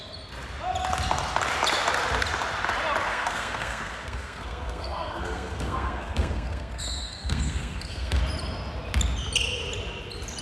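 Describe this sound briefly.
Basketball game sounds in a large, echoing gym: a ball bouncing on the hardwood court with players' voices calling out.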